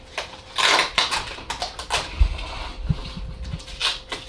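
Plastic drip tape and polyethylene connecting tubing being handled and worked together by hand, the tubing twisted into a punched hole in the tape: a series of short rustling, scraping plastic sounds, loudest about a second in and again near the end.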